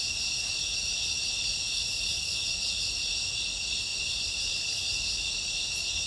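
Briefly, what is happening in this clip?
Steady chorus of insects, crickets among them, trilling in fast pulses, with a few faint high ticks over it.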